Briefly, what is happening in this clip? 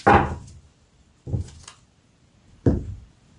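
A deck of oracle cards being shuffled by hand and knocked down on a table, making a few separate soft thuds with quiet between them.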